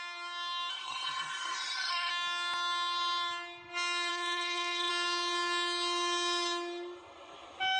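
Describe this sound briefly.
Train horn of an approaching Indian Railways electric locomotive sounding three long, steady blasts, the third on a different chord.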